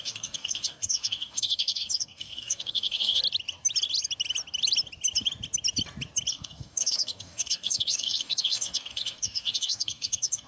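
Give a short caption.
European goldfinches singing in chorus: quick, liquid twittering, chirps and trills from several birds overlapping without a break.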